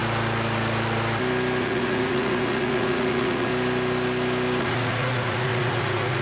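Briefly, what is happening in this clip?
Small single-cylinder four-stroke lawn mower engine running steadily over a wide hiss, with its shampoo-filled crankcase foaming and spewing white foam.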